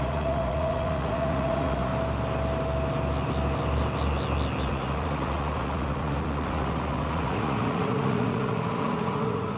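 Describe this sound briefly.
Boat's engine running steadily under way.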